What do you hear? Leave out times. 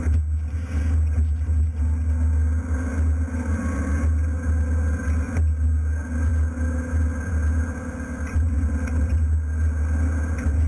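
Excavator's diesel engine running loudly and steadily as the arm works, with scattered cracks and crashes of wood framing and debris breaking and falling.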